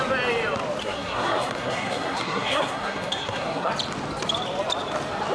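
A basketball bouncing on a hard court in a few irregular thuds, amid players' and spectators' voices and shouts.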